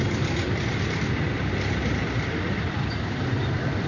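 Diesel engines of several ACE Hydra 14XW pick-and-carry cranes running steadily under load while they hold up a 35-ton train coach body, a continuous low engine rumble.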